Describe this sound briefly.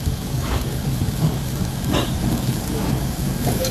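Lamb steak sizzling steadily on a domed cast-iron Genghis Khan grill. A few sharp metallic clicks come from the tongs and scissors knocking against the grill.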